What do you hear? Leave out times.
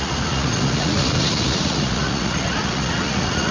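A roller coaster train running along its steel track on a test run.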